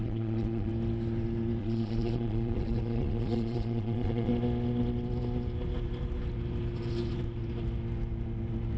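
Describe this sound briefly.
Sport motorcycle engine running at a steady cruise, its pitch drifting gently up and down with the throttle.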